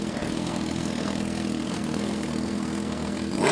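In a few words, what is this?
motorcycle engine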